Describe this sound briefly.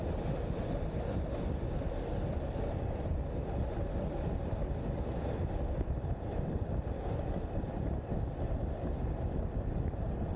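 Wind rushing and buffeting over the camera's microphone on a bicycle moving fast, at about 40 km/h.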